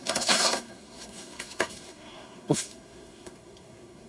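Mild steel sword guard being worked onto the blade's tang by hand: a short scrape of metal on metal, a few light clicks, then one sharp knock near the middle.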